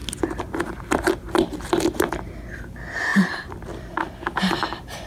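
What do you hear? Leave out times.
Plastic toy horse figurines being handled close to the microphone: a quick, irregular run of light clicks, taps and rubbing as fingers grip them and knock them together, with two sharper knocks early on.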